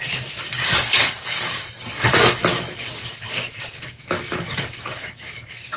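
A few soft knocks and rustles of small craft pieces being handled on a tabletop, the loudest knock about two seconds in.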